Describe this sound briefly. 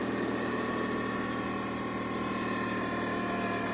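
Small engine running steadily at a constant speed.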